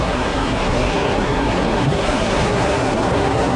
Norrmalm, Stockholm - Trains, cars and water
Trens, cotxes i aigua sota el pont.
Trains, cars and water under the bridge.
Trenes, coches y agua debajo del puente.